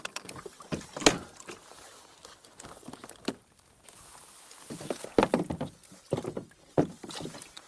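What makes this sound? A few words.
kayak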